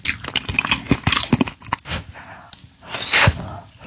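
Close-miked mouth sounds of eating a spoonful of shakshuka: a run of short wet smacks and clicks as soft egg, melted cheese and tomato sauce are taken in and chewed, with one louder, breathy burst a little after three seconds in.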